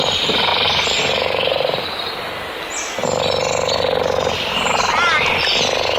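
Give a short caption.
Open-country nature ambience.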